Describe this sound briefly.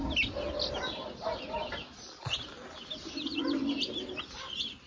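Chicks peeping continuously in high, quick chirps while their broody hen clucks low among them.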